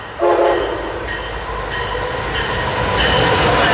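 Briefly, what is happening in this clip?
Amtrak Acela Express sounding two short horn toots on approach.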